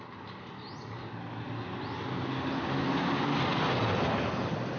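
A car driving past close by: its engine and tyres grow louder, are loudest about four seconds in, then fade as it goes by.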